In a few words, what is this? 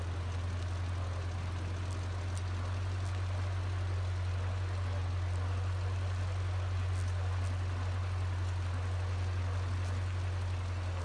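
tractor engine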